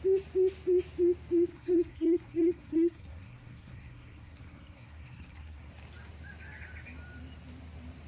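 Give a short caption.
Decoy greater coucal calling.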